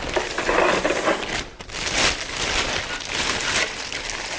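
Clear plastic bag crinkling and rustling in an irregular run as it is handled and pulled off a boxed machine.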